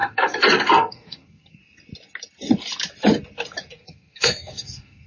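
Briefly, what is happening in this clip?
Irregular metal clicks and clinks of hand tools working at a front brake-line fitting and its retaining clip.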